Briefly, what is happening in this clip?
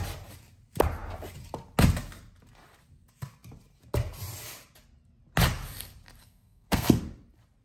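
Stiletto high heels stomping on a block of dry floral foam on a wooden floor.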